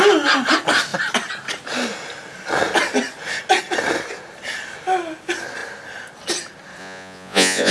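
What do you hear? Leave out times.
People laughing hard in breathless, wheezing fits.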